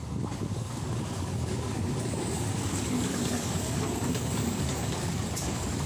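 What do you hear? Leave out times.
Indian Railways electric multiple-unit suburban local train passing close by: a steady loud rumble and rattle of its wheels on the rails.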